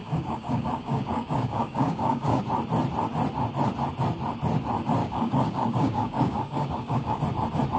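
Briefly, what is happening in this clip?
Hand rasp scraping rigid blue foam in quick back-and-forth strokes, shaving it down a little at a time.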